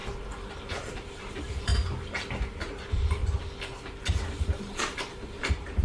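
Close-miked chewing and crunching of raw vegetable salad and fried pork ribs, heard as irregular short crunches and clicks, with occasional light clinks of cutlery and plates.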